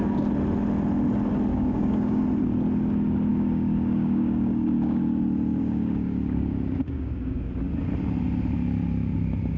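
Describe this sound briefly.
Sport motorcycle engine with an aftermarket exhaust running steadily on the road, heard from the bike itself.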